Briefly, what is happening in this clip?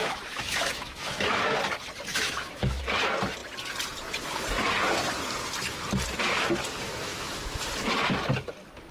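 Wind buffeting the microphone over small waves washing onto a sandy beach, with water sloshing in the flooded hull of a small wooden outrigger boat.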